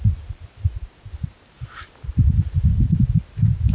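Wind buffeting the microphone in low, irregular gusts, growing stronger and more constant in the second half.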